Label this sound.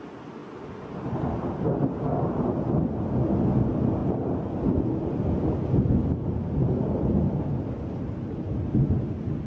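thunder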